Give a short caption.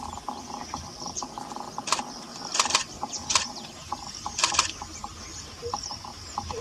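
Asian elephant feeding in scrub: irregular sharp snaps and cracks of twigs and branches breaking as it pulls at the bushes, over a steady high hum and bird calls from the bush.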